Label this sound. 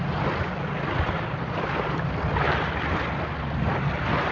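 waves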